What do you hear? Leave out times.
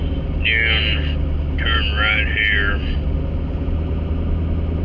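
Car engine and road rumble heard from inside the cabin while driving, with the engine note rising and falling as the car speeds up and slows.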